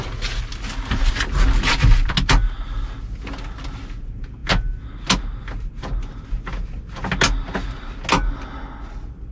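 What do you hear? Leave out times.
Handling noises and knocks with a low rumble of wind and surroundings.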